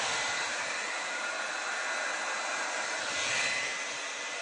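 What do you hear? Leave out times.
Hand-held hair dryer running steadily on high, blowing air across wet paint.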